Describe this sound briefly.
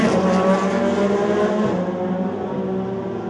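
Pontiac GTO.R race car's V8 engine running past at speed.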